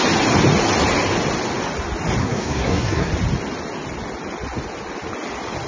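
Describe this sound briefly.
Sea waves washing over a rocky shore, swelling and easing, with wind buffeting the microphone.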